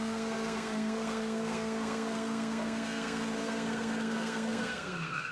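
A car engine held at steady high revs during a burnout, its spinning tyres throwing up smoke; about five seconds in the revs drop away.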